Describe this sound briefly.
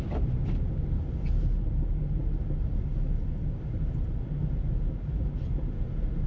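Car interior noise while driving on a snowy road.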